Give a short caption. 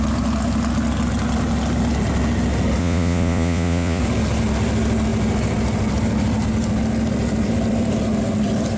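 Built big-block Chevy V8 with a wild cam idling steadily through open side-exit exhaust, without revving.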